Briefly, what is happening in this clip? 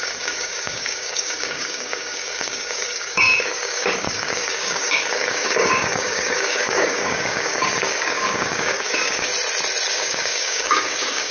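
Chopped onions sizzling steadily as they fry in hot oil in a pressure cooker, stirred with a steel spoon that clinks against the pot a few times.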